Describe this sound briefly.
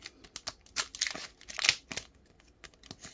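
A trading card booster pack being torn open, its wrapper crinkling and crackling in short, irregular bursts as the cards are pulled out.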